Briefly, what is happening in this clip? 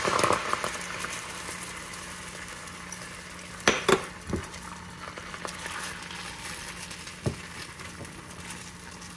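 Beaten egg yolk poured into a lightly oiled nonstick frying pan on low heat, sizzling as it spreads into a thin egg sheet.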